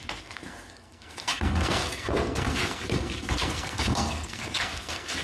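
Medieval-combat sparring blows: weapons striking shields, armour and helmets in a rapid, irregular flurry of sharp knocks and heavy thuds, starting about one and a half seconds in after a few light clicks.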